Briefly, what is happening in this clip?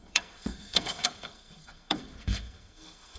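A small hinged console door on a boat being opened and let down by hand: a series of knocks and clicks, with two dull thumps.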